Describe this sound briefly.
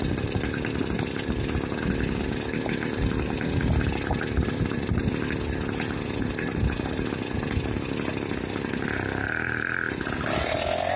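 Small motorized-bicycle engine running with a rattle.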